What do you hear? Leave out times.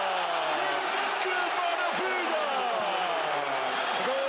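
A large football stadium crowd cheering and singing in celebration of a goal, many voices overlapping with shouts that fall in pitch.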